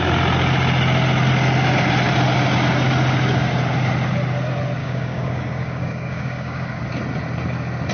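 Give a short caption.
John Deere 5050 tractor's three-cylinder diesel engine running steadily under load while pulling a seven-foot laser land leveler.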